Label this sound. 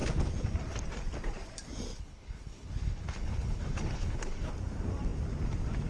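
bike ride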